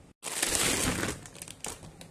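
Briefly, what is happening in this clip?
Plastic sleeves of frozen ice pops crinkling as a hand handles them on a tray.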